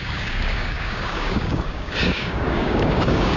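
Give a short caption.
Wind rushing over the microphone, with water sloshing against a kayak as it is paddled on open sea.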